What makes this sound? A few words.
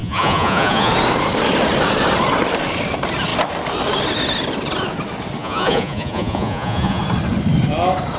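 R/C truck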